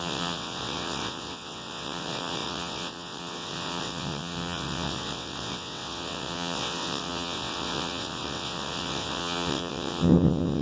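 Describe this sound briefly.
Rain pouring steadily, with thunder rumbling.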